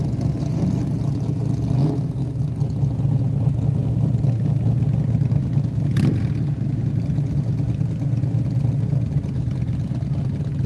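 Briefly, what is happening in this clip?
Car engines running as cars drive slowly past, a steady low rumble.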